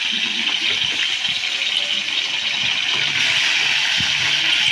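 Turmeric-coated tilapia frying in hot oil in a steel wok: a steady sizzle that grows louder about three and a half seconds in.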